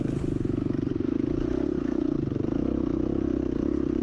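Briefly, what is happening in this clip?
Dirt bike engine running hard on a steep, muddy trail climb.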